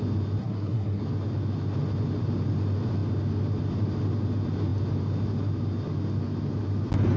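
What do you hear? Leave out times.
Cabin noise of a turboprop airliner in flight, a steady engine and propeller drone with a deep hum.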